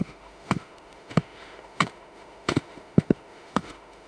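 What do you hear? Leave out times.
Batoning firewood.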